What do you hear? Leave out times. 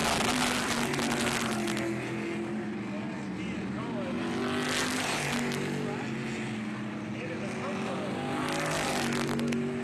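Modified race cars running laps on a paved oval, their engines loud and continuous.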